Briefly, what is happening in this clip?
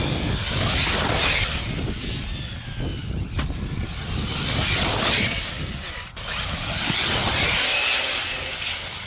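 Arrma Fireteam 1/7 RC truck's brushless electric motor whining up and down as it drives over loose dirt and rock, with tyres scrabbling and spraying dirt.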